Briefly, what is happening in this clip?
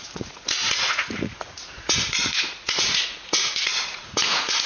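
Paintball markers firing.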